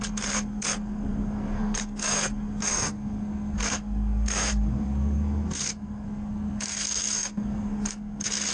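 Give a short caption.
Wire-feed welder tacking a steel unistrut frame.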